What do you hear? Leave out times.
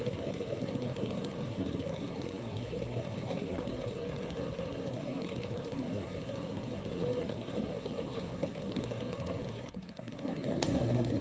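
Electric motor running steadily with an even mechanical hum.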